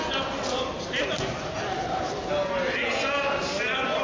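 Indistinct shouting and talk from coaches and spectators, echoing in a large gym, with one sharp knock about one and a half seconds in.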